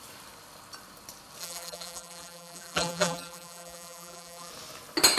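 Metal ladle stirring and scooping soup in a stone-coated cooking pot, with a knock about three seconds in and a quick run of sharp clinks of the ladle against the pot near the end, over faint simmering.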